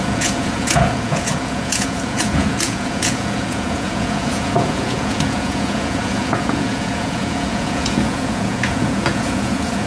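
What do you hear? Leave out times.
Shrimp and vegetables sizzling in a nonstick frying pan over a steady mechanical hum, with frequent sharp clicks and taps as pepper is shaken in and the food is stirred with a spatula.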